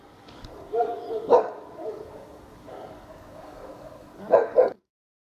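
A small dog barking several times, the loudest bark about a second in, then two sharp barks in quick succession near the end.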